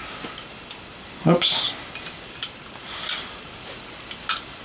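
Several sharp, separate clicks and taps of small metal 1911 pistol parts being handled and fitted by hand, the loudest a little past three seconds in.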